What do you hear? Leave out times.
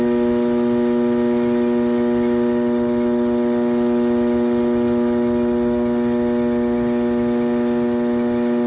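Electric pottery wheel's motor humming steadily as the wheel spins.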